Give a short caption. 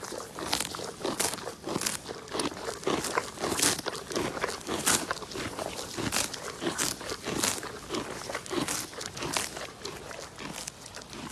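A pony grazing close up, tearing off mouthfuls of grass and chewing.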